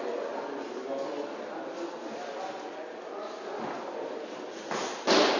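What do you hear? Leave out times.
Boxing gloves landing punches in a sparring bout: scattered sharp thuds and slaps.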